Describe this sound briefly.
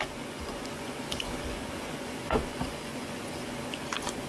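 Homemade borax slime being kneaded and squeezed by hand in a ceramic bowl, making short, irregularly spaced wet clicks and small pops, a couple of dozen in all, with little in between.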